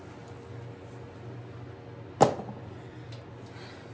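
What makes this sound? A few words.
tabletop knock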